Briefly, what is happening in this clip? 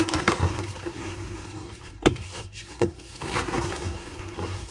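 Molded pink gym chalk being crunched: an irregular run of crisp crunches and crumbling crackles, with a few sharper snaps standing out, over a steady low hum.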